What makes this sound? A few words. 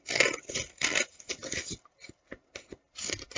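scissors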